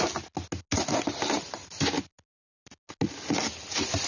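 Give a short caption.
Footsteps of high-heeled boots in snow.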